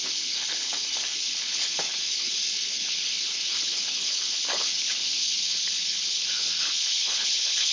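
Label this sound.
insects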